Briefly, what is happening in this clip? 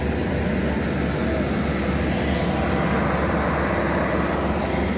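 Kubota KAR-90 tracked combine harvester running steadily under load while it cuts and threshes standing paddy: engine and machinery noise close by.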